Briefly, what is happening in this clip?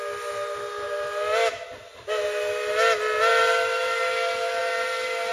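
Steam locomotive whistle sounding a chord of several tones in long blasts.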